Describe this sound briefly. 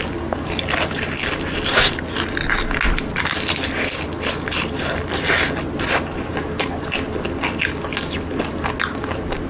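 Crunching and chewing of crisp fried dumplings.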